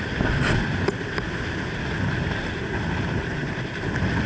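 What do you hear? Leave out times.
Wind rushing over a helmet camera's microphone under an open parachute canopy.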